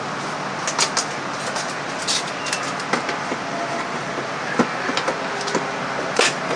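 Plastic motorcycle top box being handled and set onto its rear-rack mount: scattered light knocks and scrapes, then one sharp, loud click near the end as it latches onto the base.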